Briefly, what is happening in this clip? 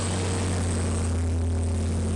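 A 2000 NABI 40-SFW transit bus's Cummins M-11 diesel pulling hard, heard from inside the cabin, with a high whine rising as it gains speed.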